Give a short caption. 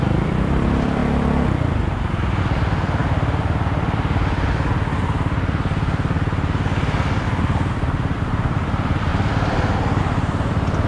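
A vehicle engine running steadily.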